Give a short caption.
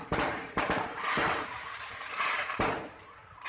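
Aerial fireworks bursting.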